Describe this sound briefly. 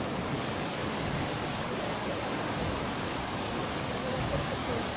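Steady, even rush of running water in the pond, with faint voices in the background in the later part.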